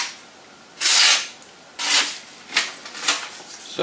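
A Condor El Salvador machete (420HC steel) push-cutting a hand-held sheet of paper: about five short, crisp hissing slices in a row. The edge is cutting cleanly, a sign it is sharp.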